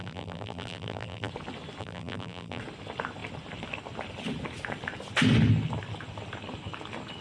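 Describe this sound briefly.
Coconut milk with squash and pechay simmering in a pot, bubbling with a steady fine crackle of small pops.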